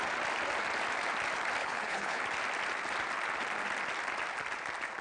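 Studio audience applauding, a dense steady clapping that fades out near the end.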